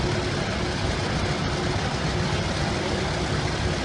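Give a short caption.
A USMC six-wheel cargo truck's diesel engine idling and creeping forward, with Humvee engines behind it: a steady engine drone with a constant low hum.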